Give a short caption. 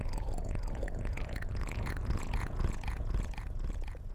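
Close-miked ASMR mouth sounds: a dense stream of rapid wet clicks and smacks.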